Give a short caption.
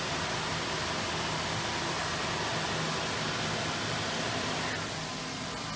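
Intorex CNC wood lathe running and machining a square tapered timber leg.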